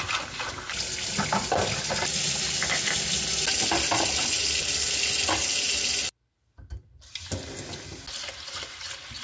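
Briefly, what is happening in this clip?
Kitchen tap running into a stainless-steel sink, with water splashing over hands and dishes as they are rinsed.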